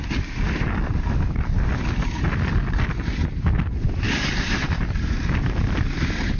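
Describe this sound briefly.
Heavy wind buffeting on the microphone during a fast downhill run, rumbling and gusting, with the hiss of carving on packed snow swelling and fading turn by turn.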